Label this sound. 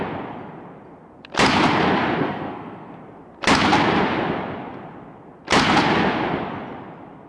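pistol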